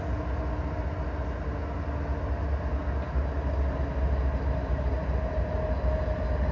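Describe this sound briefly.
Freight train with diesel locomotives rolling past, a steady low rumble.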